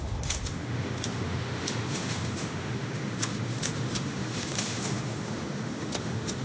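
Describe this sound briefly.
Irregular sharp clicks and light rustling from hand work in a garden border.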